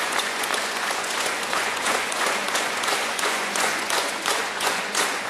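Concert audience applauding, a dense patter of many hands clapping. Near the end the clapping falls into a steady rhythm of about three claps a second.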